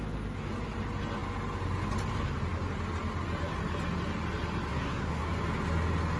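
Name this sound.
tractor engine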